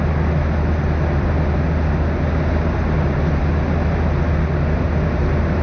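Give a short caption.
Steady cabin noise of a Boeing 737-800 in cruise, from its CFM56-7B turbofans and the airflow over the fuselage, heard from a window seat by the wing. A constant deep hum sits under an even rushing, with no change in pitch or level.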